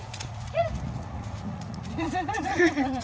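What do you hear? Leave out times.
A dog moving about and sniffing on dry leaf litter, its steps making scattered small clicks and rustles.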